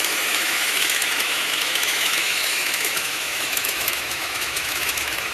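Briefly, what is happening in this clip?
HO scale model trains rolling past close by on their tracks.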